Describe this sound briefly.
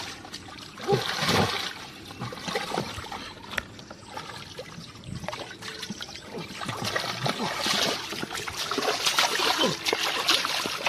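Water splashing in a shallow muddy ditch as hands churn and grab through it for a catfish.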